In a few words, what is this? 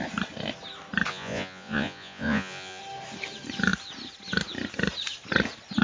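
pig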